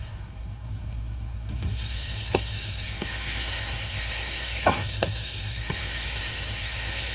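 Raw pork chunks sizzling as they go into hot oil with fried onion, garlic and ginger. The sizzle grows louder about one and a half seconds in, and a spatula knocks against the bowl and pot about five times, over a steady low hum.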